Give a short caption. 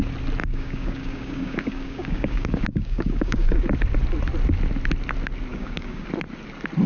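Rain pattering on a boat and tapping on the camera, irregular sharp little clicks over a low rumble of wind on the microphone. A faint steady hum sits underneath for most of it.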